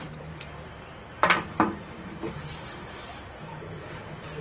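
A few sharp metal clinks, the loudest about one and a half seconds in with a smaller one just after, as a piston is handled and tried in a cylinder bore of a Willys L134 engine block. A faint low hum runs underneath.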